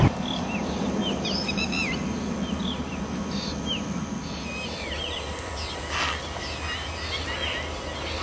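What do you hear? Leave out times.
Several wild birds calling.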